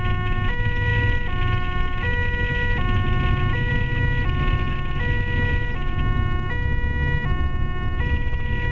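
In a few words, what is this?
ambulance siren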